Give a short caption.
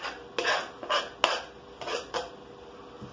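A kitchen knife scraping across a plastic cutting board, sweeping chopped dill off onto a plate.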